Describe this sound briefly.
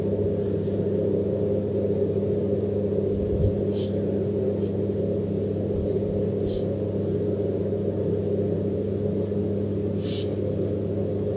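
A steady low hum holding several constant pitches, with a few faint light ticks scattered through it.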